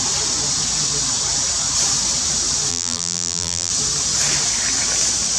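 Steady high-pitched drone of an insect chorus, running without a break.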